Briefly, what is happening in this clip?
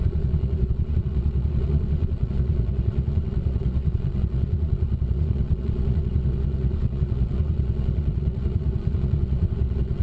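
Side-by-side UTV engine running as the vehicle crawls over a rocky trail.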